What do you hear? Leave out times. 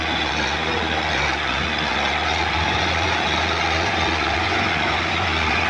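Diesel tractor engine running steadily under load while hauling a heavily loaded sugarcane trolley, with a strong constant low hum.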